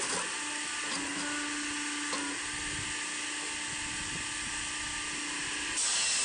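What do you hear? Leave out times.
Firewood processor running steadily with a constant hum.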